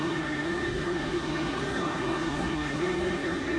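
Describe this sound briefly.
CNC router with a 6 kW HSD spindle cutting grooves in a particleboard panel: a steady spindle whine of several held tones over the rushing noise of cutting and dust extraction.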